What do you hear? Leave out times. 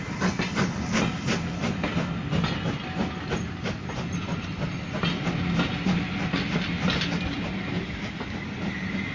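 GWR Hall class 4-6-0 steam locomotive Kinlet Hall pulling away with its train.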